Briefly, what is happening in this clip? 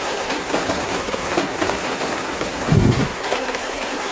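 Steady light rain falling on garden plants and soil.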